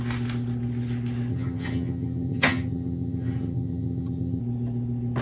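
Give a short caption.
Light clicks and taps of small items, a wooden incense-stick holder and a small box, being handled and set down on a wooden coffee table.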